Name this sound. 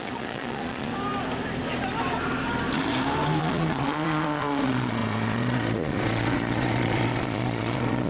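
fire pump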